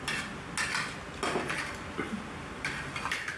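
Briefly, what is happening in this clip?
Metal forks and spoons clinking against ceramic plates and bowls as people eat, in irregular short clinks.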